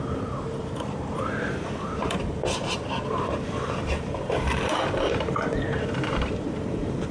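Clicks and metallic clatter from hands handling an opened UPS's sheet-metal chassis and battery, a few knocks with the loudest clatter about four and a half seconds in, over a faint steady hum.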